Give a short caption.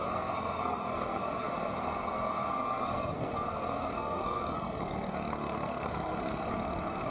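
Junior Honda quarter midget's single-cylinder Honda engine running continuously under race load, its pitch rising and falling a little as the throttle is worked.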